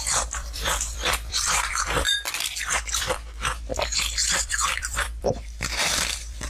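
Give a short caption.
Ice crunched and chewed in the mouth, close-miked.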